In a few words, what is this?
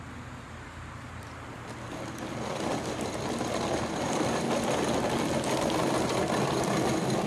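toy cart wheels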